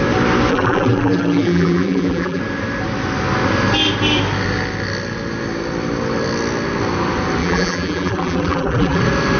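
Level-crossing warning bell sounding in regular on-off pulses while a KRL JR205-series electric train approaches, over engine noise from road traffic. A short horn toot comes about three and a half seconds in.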